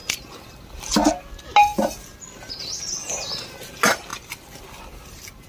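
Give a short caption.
Scattered clinks and knocks of metal cooking utensils, with birds chirping now and then in the background.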